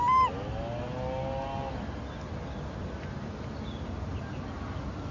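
Macaque coo calls: one short, clear call rising slightly just after the start, then a fainter drawn-out call that fades by about two seconds in. A low steady hum runs underneath.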